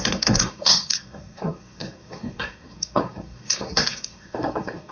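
Irregular light clicks and taps, thickest in the first second and again about four seconds in.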